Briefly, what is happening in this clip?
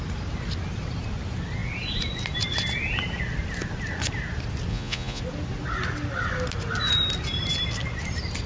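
Northern cardinals singing.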